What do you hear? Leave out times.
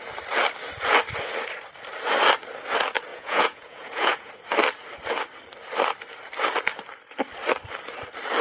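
Refrozen ice chunks being bitten and chewed close to the microphones.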